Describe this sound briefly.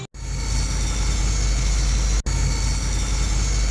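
Benchtop band saw running and cutting through a strip of wood, a steady noisy drone over a low hum.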